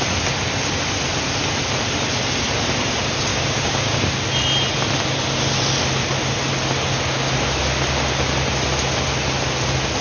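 Road traffic on a wet street: the engines of slow, queued cars and a box van run close by over a steady hiss. A deeper engine hum joins near the end.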